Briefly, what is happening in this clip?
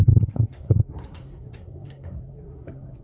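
Steady low electrical hum from a powered box die-cutting machine and its open control cabinet.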